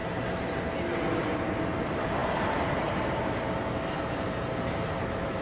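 Steady ice-arena background noise: an even rushing hum with a constant high-pitched whine running through it.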